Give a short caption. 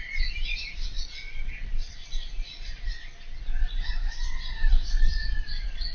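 Birds chirping and singing, with many short calls and a few longer gliding whistles, over a steady low rumble.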